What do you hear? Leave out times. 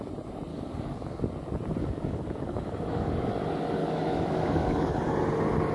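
An engine passing by.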